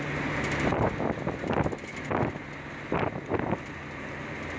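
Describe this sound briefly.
Steady engine and road noise heard from inside a vehicle cruising on a highway, with a low hum.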